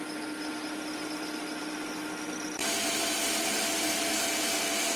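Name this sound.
lathe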